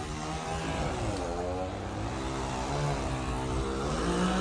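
An engine running steadily, its pitch wavering up and down and rising a little near the end.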